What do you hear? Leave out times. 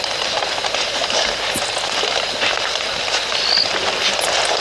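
Night ambience at a bush waterhole.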